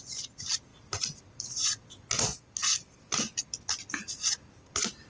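Trading card packs and cards being handled: a quick run of short papery scratches and rustles, with a few sharp clicks.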